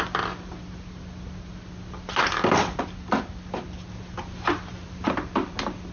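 A cat pawing and pouncing at a doormat: a scattering of short, sharp scrapes and taps, the loudest cluster about two and a half seconds in.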